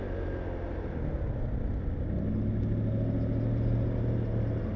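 150cc scooter's engine running under way, with road noise; it grows a little louder about one and a half seconds in as the scooter picks up speed.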